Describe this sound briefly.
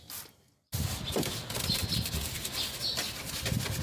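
Paintbrush bristles scrubbing wet plastic and rubber in an engine bay, a fast run of scratchy strokes.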